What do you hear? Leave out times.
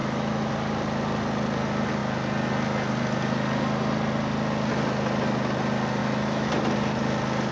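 Husqvarna riding lawn mower's engine running steadily, heard close up from the seat.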